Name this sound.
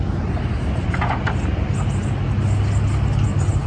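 vehicle engine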